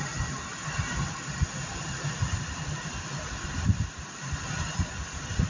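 A 12-volt DC rooftop air conditioner running in eco mode, its fan and compressor at about 60%, giving a steady rush of cold air from the vent. The airflow buffets the microphone with irregular low thumps.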